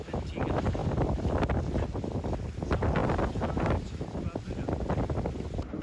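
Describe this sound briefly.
Wind buffeting the microphone over the rush of waves along a sailing yacht's hull in a choppy sea.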